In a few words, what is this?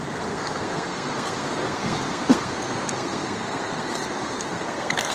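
river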